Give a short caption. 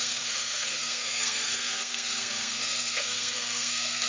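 Pork pieces sizzling in a stainless steel pot as a spatula stirs them.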